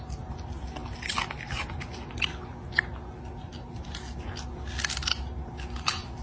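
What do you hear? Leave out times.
A small dog crunching a raw carrot: irregular crisp bites and chewing crunches, a few standing out sharply.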